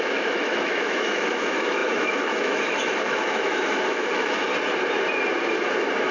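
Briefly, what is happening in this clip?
Steady cabin noise inside a moving bus, rolling over concrete slabs, with the bus's body rattling and a few faint clicks.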